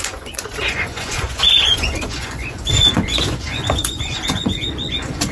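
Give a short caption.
Red-crowned parakeets (kākāriki) feeding at a seed tray: scattered sharp clicks of seeds being cracked and shuffled, with strings of quick, high chirps several times.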